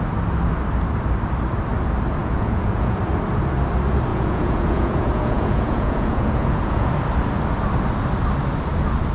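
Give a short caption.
Steady rumble of city traffic.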